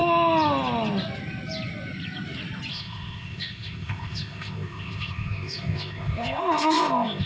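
Domestic cat yowling twice, fighting calls: one long low yowl falling in pitch at the start and another rising then falling near the end. Birds chirp in short high notes between.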